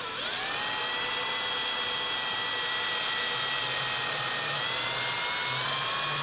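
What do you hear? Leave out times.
Power drill spinning the oil pump of a late-1970s 350 V8 through an extension to prime it and push oil to its dry bearings.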